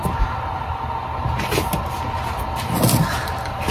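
Earthquake Tremor X124 subwoofer in free air playing the bottom of a 10 Hz to 40 Hz sweep at rated power. The tone is too low to be heard much, so little more than a faint steady hum and a few soft ticks come through.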